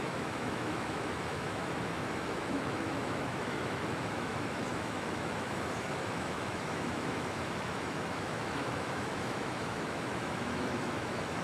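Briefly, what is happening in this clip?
Steady, even hiss-like room noise with no speech and no distinct events.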